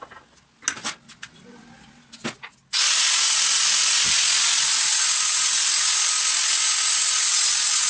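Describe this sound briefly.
Scattered metal clicks and knocks as the bench vise is handled.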